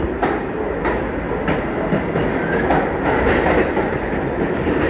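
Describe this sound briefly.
New York City subway train running past, a loud steady rumble with the clatter of wheels over rail joints.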